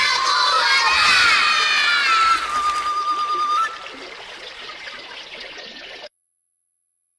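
Several voices shouting together, loud for about three seconds, then fading to a faint tail. The recording cuts to dead silence about six seconds in, the end of a track.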